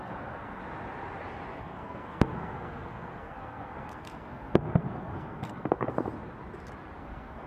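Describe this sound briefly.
Aerial firework shells bursting.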